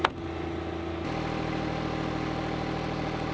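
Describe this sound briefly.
John Deere 1025R compact tractor's three-cylinder diesel running steadily as it tows a lawn sweeper across grass.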